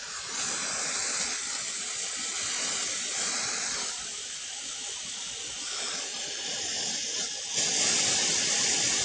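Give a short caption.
Hot air rework station blowing.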